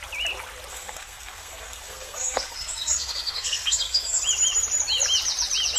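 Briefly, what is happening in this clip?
Small birds chirping and trilling over a steady hiss.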